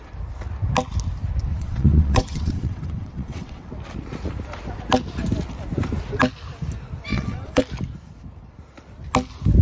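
Axe chopping crosswise through a log to buck it: six sharp strikes of the head biting into the wood, about one every second or two, with a longer pause after the second.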